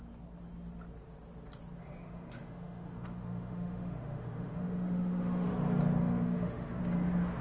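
A motor vehicle engine running, a steady drone that grows louder from about halfway in, peaks, then eases near the end. A few short sharp clicks come in the first half.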